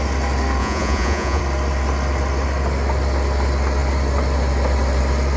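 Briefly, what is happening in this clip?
Heavy diesel engine of earthmoving machinery running steadily under load.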